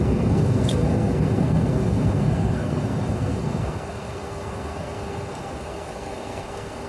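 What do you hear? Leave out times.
Boeing 737 Classic full flight simulator's sound system playing the landing rollout: a loud, steady rumble of the engines in reverse thrust and the wheels on the runway.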